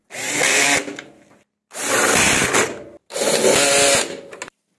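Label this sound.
power screwdriver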